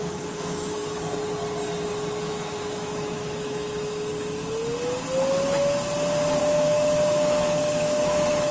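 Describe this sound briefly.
Hoover Sonix 2100-watt cyclonic cylinder vacuum cleaner switched on and run over a rug.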